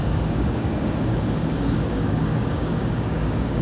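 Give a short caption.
Airplane passing overhead.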